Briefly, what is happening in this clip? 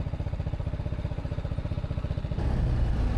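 Motorcycle engine and wind rush heard from the rider's seat.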